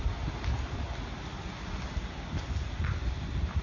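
Wind buffeting the microphone, a low uneven rumble, with a few faint ticks.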